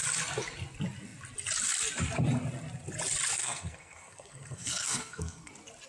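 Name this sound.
boat paddle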